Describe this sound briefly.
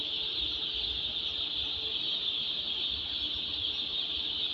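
Day-old chicks, hundreds of them in crates, peeping together in a steady, dense, high-pitched chorus.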